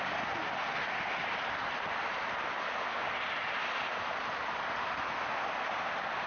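Boeing 777-300ER's twin GE90-115B turbofans at takeoff thrust, a steady rushing noise with no rise or fall, as the jet rotates and lifts off.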